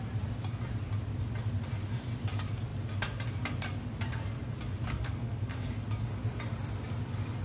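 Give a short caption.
Butter, chopped garlic and eggs sizzling on a flat steel teppanyaki griddle, with two metal spatulas repeatedly scraping and clacking against the plate as the cook chops and turns the food. A steady low hum runs underneath.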